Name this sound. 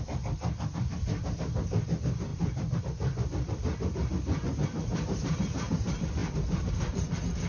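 steam train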